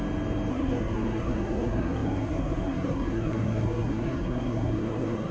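Steady drone of an aircraft in flight heard from inside the cabin: a constant low hum with a few held tones over even noise.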